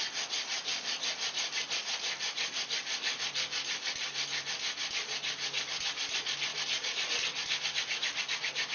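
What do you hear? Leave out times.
Hand-drill friction fire: a Paulownia spindle spun back and forth between the palms, grinding in the notch of a Paulownia hearth board with a rapid, even rhythm of rasping strokes. The wood is smoking as the friction builds toward a coal.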